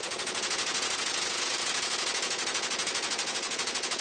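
Two 5.56 mm M249 light machine guns fired together in one long, unbroken burst of rapid automatic fire.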